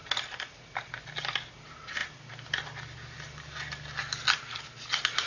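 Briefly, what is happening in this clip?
Small plastic bags of engine parts crinkling and rustling as they are handled, with scattered light clicks, over a faint steady hum.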